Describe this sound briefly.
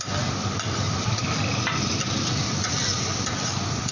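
Minced beef sizzling and steaming on a large flat tawa, with metal spatulas scraping and clacking against the griddle as the qeema is stirred, giving irregular sharp clicks over a steady hiss.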